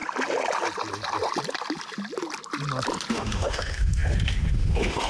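Scattered clicks and rustling handling noise from the angler moving, with a low rumble in the second half as the wearer shifts on the bank.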